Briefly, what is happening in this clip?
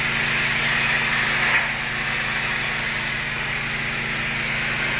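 Pressure washer spray hissing steadily against a brick wall over the constant hum of an engine.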